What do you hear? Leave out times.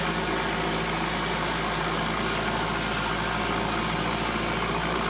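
Socata Rallye 110 ST light aircraft's four-cylinder Lycoming engine and propeller running at low power while the plane sits and taxis.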